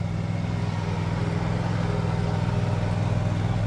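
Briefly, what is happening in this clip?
Engine of a walk-behind commercial mower running steadily while it pushes leaves with a front-mounted leaf blade plow.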